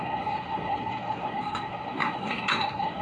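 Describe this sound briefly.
Plastic toy cookware being handled: a toy spoon and pot and plastic play food give a few light clicks and knocks.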